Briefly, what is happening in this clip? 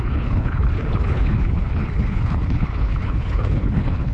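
Steady wind rumble on the microphone of a mountain bike riding downhill. Under it, the tyres roll over the dirt trail and small rattles and clicks come from the bike.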